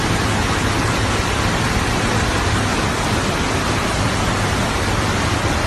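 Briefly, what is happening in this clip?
Fast, muddy floodwater rushing down a street as a torrent: a steady, unbroken rushing noise.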